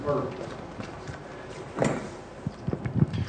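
Footsteps and a few short knocks in a quiet room, with a faint murmur of voices near the start.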